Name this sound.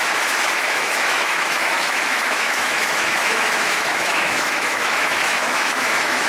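audience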